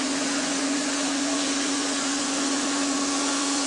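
A miniature live-steam locomotive's steam whistle blowing one long steady note over a loud hiss of steam.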